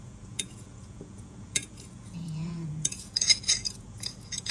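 Metal utensil clinking and scraping against a ceramic plate while food is served: two single clinks, then a quick run of clinks about two and a half seconds in and a few more near the end.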